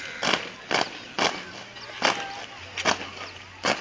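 A drill squad's boots stamping on brick paving in step while marching: seven sharp stamps, at a rough marching rhythm.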